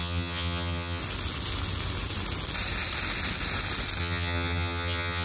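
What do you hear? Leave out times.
Steak sizzling steadily in a hot pan, with small pops and crackles.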